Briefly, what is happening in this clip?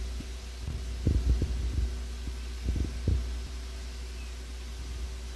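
Ricoh MP C copier's operation panel beeping with each press of its keys and touchscreen: scattered single beeps.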